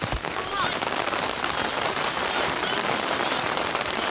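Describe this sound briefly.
Steady patter like rain falling on a surface, with faint distant shouts and a few dull thumps.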